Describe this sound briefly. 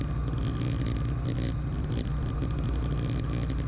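Motorcycle engine running steadily under way, heard from a camera mounted on the bike, with road and wind noise.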